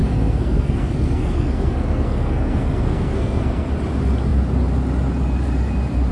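Boat engine running steadily, a continuous low rumble.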